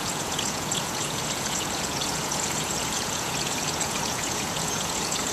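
Steady, faint rush of running water, like a lake outlet spilling into a stream.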